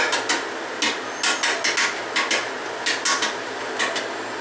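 Boiled egg being tapped against a stainless steel sink to crack its shell: a quick run of sharp cracking taps that grow fainter and sparser, stopping a little after three and a half seconds in.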